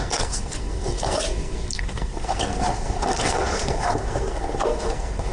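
Scattered light rustles, crinkles and taps of packaging being handled: a cardboard kit box and the small plastic-bagged items inside it being reached for and shifted.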